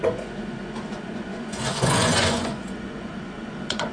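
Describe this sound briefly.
Espresso machine portafilter being fitted and twisted into the group head.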